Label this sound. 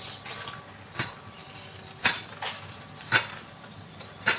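hoe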